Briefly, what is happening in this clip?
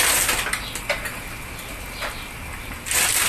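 Crinkling of a plastic rusk packet as the dry etimek rusks are pulled out and set into a glass baking dish.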